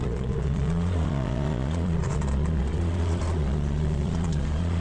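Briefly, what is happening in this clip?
Polaris RZR Turbo S side-by-side's engine revving up and falling back again and again as it is throttled over rock ledges in a slow crawl, with short knocks and rattles from the chassis.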